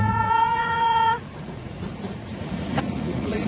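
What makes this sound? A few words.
airplane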